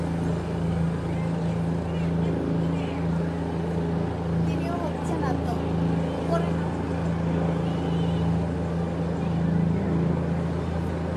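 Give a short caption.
Helicopter hovering close by, a steady low drone of rotor and engine.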